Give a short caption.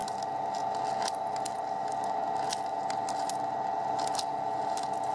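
Maja flake ice machine running with a steady mechanical hum, while ice crackles and crunches irregularly as the scraper breaks thin flakes off the frozen rotating drum.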